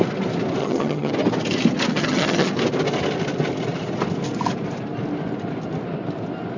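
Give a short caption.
Automatic car wash heard from inside the car: cloth wash strips slapping and rubbing over the windshield and body, with water spraying.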